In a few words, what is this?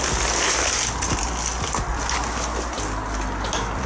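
footsteps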